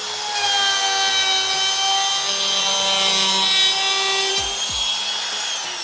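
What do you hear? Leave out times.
CAZAR CZ-TVS036 trimmer/router motor running at its highest speed setting while its bit routes babool (kikar) hardwood, the whine dipping in pitch several times as the cut loads it and recovering in between.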